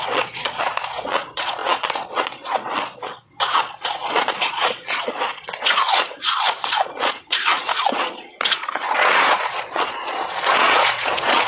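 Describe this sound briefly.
Close-miked biting and chewing of a refrozen ice block coated in matcha powder: continuous, irregular crunching and crackling.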